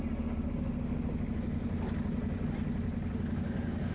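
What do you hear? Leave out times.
Several Can-Am Outlander ATV engines running at low speed as the quads pull away one after another, a steady low engine sound.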